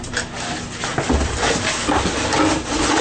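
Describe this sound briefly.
Packaging being handled during an unboxing: scattered rustles, light taps and knocks of cardboard and plastic.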